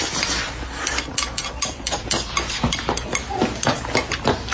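Close-miked eating: wooden chopsticks scraping and clicking against the rim of a bowl as rice is shovelled into the mouth, followed by wet chewing. Many short, sharp clicks and crunches come irregularly, several a second.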